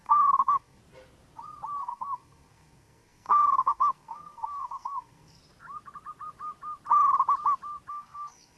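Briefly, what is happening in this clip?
Zebra dove (perkutut) cooing.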